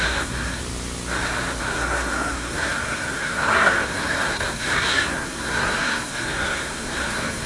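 A woman breathing heavily and raggedly through an open mouth, in irregular breaths, the strongest about four seconds in.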